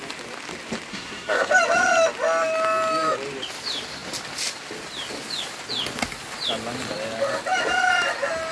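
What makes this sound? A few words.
rooster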